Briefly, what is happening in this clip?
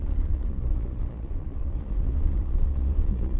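Off-road vehicle engine and drivetrain running low and steady while crawling along a snowy trail.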